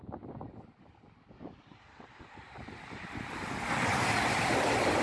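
E5-series Shinkansen bullet train approaching at speed along the platform track. Its rush of air and rolling noise swells from about one and a half seconds in and becomes loud and steady about three and a half seconds in.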